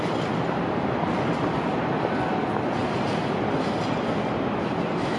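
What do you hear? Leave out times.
Steady, even roar of downtown city noise, a dense rumble with no single event standing out.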